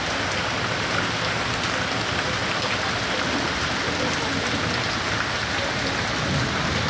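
Heavy rain pouring steadily onto paving stones, a dense even hiss of water with faint scattered drop splashes.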